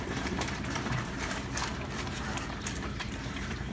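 Pot of mung bean soup simmering with faint bubbling, and soft sloshing and light scattered clicks as a utensil pushes leafy greens down into the liquid.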